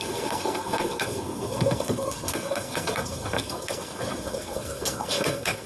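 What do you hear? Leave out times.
Metal spoon stirring and pressing tamarind pulp soaking in hot water in a ceramic bowl, clinking against the bowl again and again at an uneven pace.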